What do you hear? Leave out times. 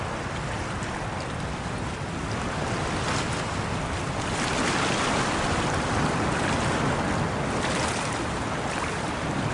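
Sea waves breaking and washing over a rocky shore.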